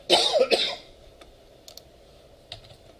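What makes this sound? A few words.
cough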